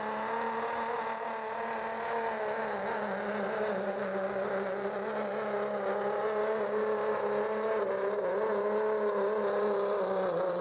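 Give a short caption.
Dodge Ram pickup's Cummins turbo-diesel engine held at full throttle under heavy load, dragging a weight-transfer pulling sled.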